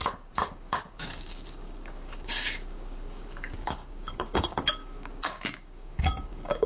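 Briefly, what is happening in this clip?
Kitchen knife chopping on a cutting board.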